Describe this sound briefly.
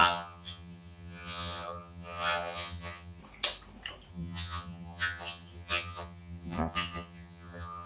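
Eating sounds close to the microphone: a string of short clinks and scrapes of utensils against a dish, with breathing between bites.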